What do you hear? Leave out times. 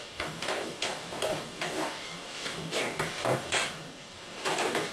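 Light wooden knocks and clicks as cedar planking is handled and fitted at the stem of a canoe on its building form.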